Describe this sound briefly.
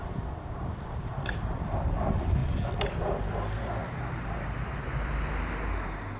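Outdoor road noise with several swells as vehicles pass.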